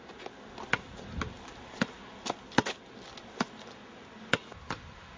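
A basketball bouncing on an indoor court: about nine sharp, irregularly spaced smacks over a steady background hiss.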